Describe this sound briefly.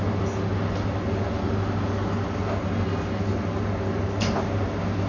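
Steady low machine hum of a kitchen, with a couple of faint light clicks.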